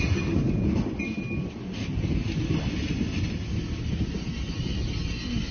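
Amtrak Cascades passenger train rolling slowly past at close range as it arrives and brakes into the station: a heavy rumble of wheels on rail with some clacking, and a couple of short wheel squeals about a second in. The sound eases slightly as the cars keep passing.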